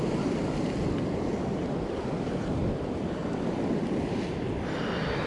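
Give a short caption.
Wind buffeting the microphone over surf breaking and washing against a rock ledge, a steady rushing noise.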